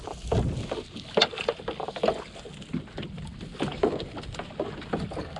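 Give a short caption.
Water slapping and sloshing against the hull of a small open boat, with irregular knocks and rustling as a gillnet is hauled in over the gunwale.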